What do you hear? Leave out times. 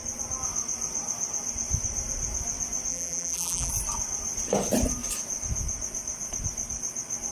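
Crickets chirring steadily at a high pitch, with a faint low hum underneath.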